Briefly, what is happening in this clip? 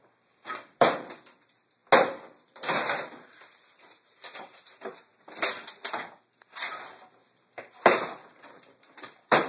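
Wooden kitchen cabinets and shelving being torn down: repeated crashes, cracking and splintering of boards, irregular throughout.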